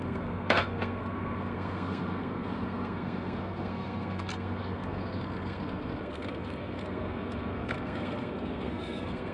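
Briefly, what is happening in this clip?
Steady low machine hum.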